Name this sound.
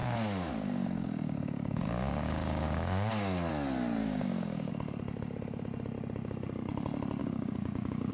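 engine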